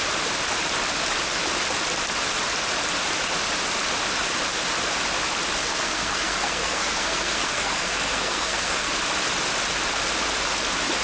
Pakruojis, Lithuania, under the bridge
waterflow under the stony bridge